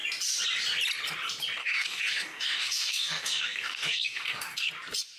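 Budgerigar chattering, a busy run of quick high chirps and squawks.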